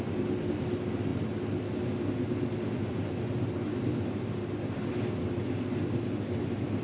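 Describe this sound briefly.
New Holland combine harvester running steadily while harvesting grain: a constant machine drone with a steady hum.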